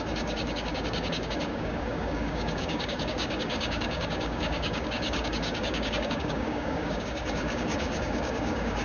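Sandpaper rubbed by hand over a metal radiator hose clamp: quick back-and-forth scratching strokes in three spells, with short pauses about one and a half seconds in and about six and a half seconds in.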